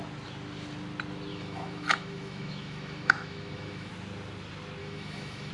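A few sharp metal clinks as small scooter variator parts are handled and fitted by hand, the loudest about two and a half and nearly three and a half seconds in, over a steady low hum.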